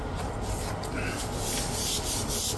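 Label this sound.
rustling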